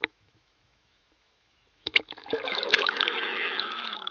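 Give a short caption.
Underwater sound from a camera dipped into shallow sea water: a few sharp clicks.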